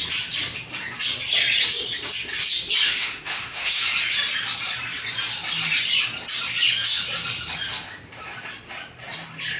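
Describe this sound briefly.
A small flock of budgerigars chattering and warbling. It starts as scattered chirps.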